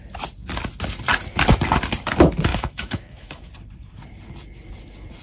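Hands handling a tarot deck at a table: a quick, irregular run of clicks and knocks for about three seconds, loudest about one and a half seconds in, then quiet.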